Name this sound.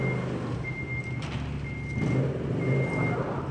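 snowmobile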